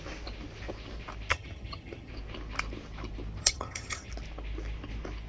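Close-up eating sounds of mithun skin curry and rice eaten by hand: steady chewing and wet mouth noises, broken by a few sharp, crunchy bites, including a bite into a fresh red king chilli.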